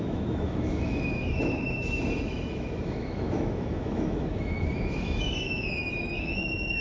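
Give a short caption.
New York subway train running on the tracks through the station.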